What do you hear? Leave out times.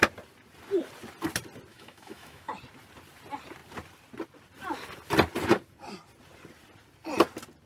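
Bulky clothing rustling and bumping as a person struggles into several layers of jackets and gloves, with scattered knocks.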